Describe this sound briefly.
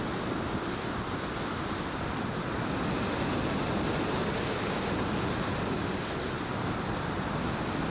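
Airflow rushing over the microphone of an onboard camera on a radio-controlled Edge 540 model aerobatic plane in flight.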